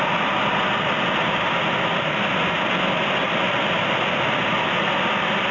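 Furnace blower fan running steadily, with air rushing out of the fresh-air adder duct into the furnace plenum close to the microphone: a continuous, even rush.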